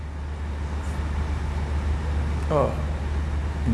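A steady low hum under faint background noise, in a pause in a man's talk. A short voice sound comes about three-quarters of the way through, and speech starts again at the very end.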